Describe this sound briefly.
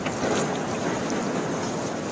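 Steady wind noise on the microphone over lake water lapping.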